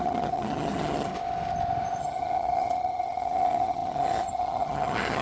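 Japanese level-crossing warning alarm sounding as one steady high tone, with the rushing noise of an electric train passing across the crossing about four and a half seconds in, which briefly drowns it out.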